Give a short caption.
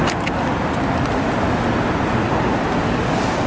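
Steady city street traffic noise from passing vehicles.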